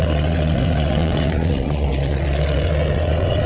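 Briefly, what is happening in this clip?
VST Zetor 5011 tractor's three-cylinder diesel engine running steadily under load while pulling a tine cultivator through dry field soil, its pitch rising and falling slightly.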